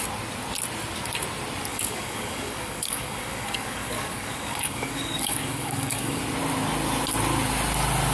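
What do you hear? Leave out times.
Close-miked chewing: a person eating with her hand.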